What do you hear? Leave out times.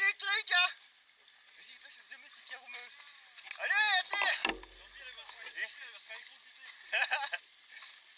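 Mountain bike tyres splashing through a shallow flooded lane, a steady watery hiss, with several short bursts of voices calling out.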